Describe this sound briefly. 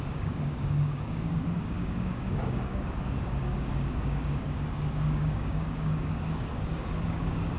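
Paris Métro train running.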